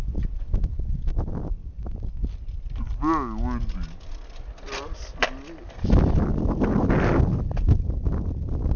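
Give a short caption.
Girls' voices laughing and squealing over a loud low rumble.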